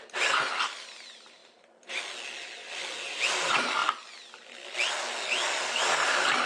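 Cordless drill boring holes through the thin steel bottom of a tuna can, running in several bursts of one to two seconds that stop and start as each hole is drilled.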